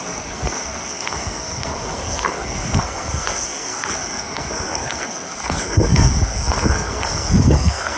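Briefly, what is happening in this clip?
Footsteps crunching on a dry dirt and gravel trail, over a steady high-pitched drone of cicadas.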